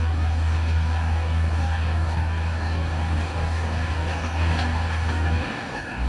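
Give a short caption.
Heavy diesel earthmoving machinery running with a steady, low engine drone.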